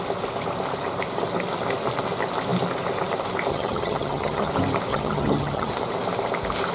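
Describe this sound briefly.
Hand-shaped spinach and potato pakoras frying in hot cooking oil in a pan.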